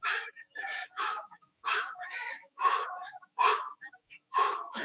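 Quick, heavy breathing from exertion: short, sharp breaths nearly two a second, as from someone working hard through a jumping jack press set.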